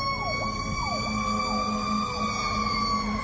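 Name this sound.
fire truck siren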